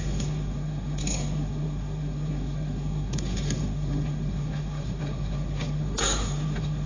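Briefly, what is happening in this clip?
Close-miked eating: irregular clicks and clinks of a metal spoon against plates, mixed with chewing.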